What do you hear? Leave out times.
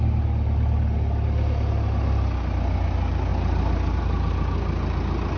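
Diesel engine of a JCB 3DX backhoe loader running under load, with a JCB excavator's engine alongside.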